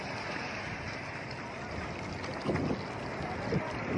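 Wind buffeting the microphone over the wash of shallow sea water around the camera, with a short louder rush about three quarters of the way through.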